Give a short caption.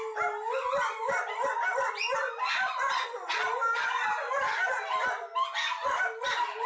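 Several pet dogs howling together, many voices overlapping and sliding up and down in pitch, with short sharp clicks scattered throughout.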